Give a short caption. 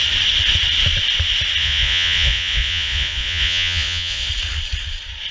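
Wind buffeting an action camera's microphone over the steady hiss of skis running fast on packed snow.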